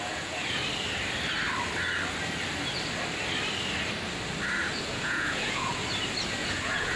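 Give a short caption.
Birds calling outdoors: short harsh calls, mostly in pairs, repeat several times over faint background chirping.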